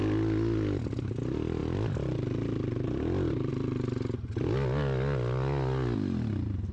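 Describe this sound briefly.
Single-cylinder four-stroke pit bike engine climbing a steep dirt trail, heard from on the bike, its pitch rising and falling as the throttle is worked.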